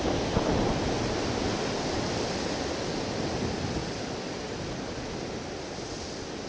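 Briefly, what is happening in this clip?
Wind buffeting a small camera microphone over waves washing against a rocky shore.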